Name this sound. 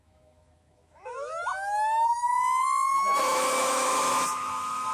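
fire engine siren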